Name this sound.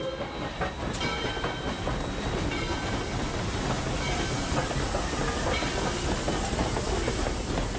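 steam train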